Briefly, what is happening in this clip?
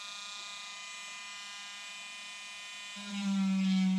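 Handheld rotary tool running with a steady high-pitched whine as it carves the deadwood of a juniper bonsai trunk.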